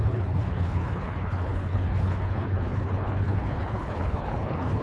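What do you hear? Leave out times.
Busy city street traffic.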